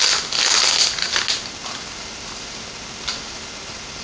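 Crinkling and tearing of a baseball card pack's wrapper as it is opened by hand, a flurry of crackles in the first second and a half.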